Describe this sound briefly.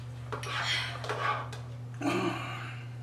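Table eating sounds: forks clinking and scraping on plates and chewing, in scattered short bits over a steady low hum.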